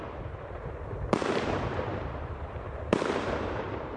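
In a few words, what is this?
fireworks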